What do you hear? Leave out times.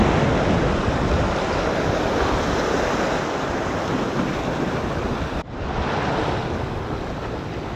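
Ocean surf washing and breaking against the rocks of a jetty, with wind on the microphone.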